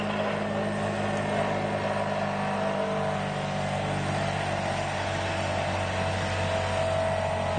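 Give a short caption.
An excavator-mounted vibro hammer working steel sheet piles over the excavator's diesel engine, a loud, steady, low droning hum.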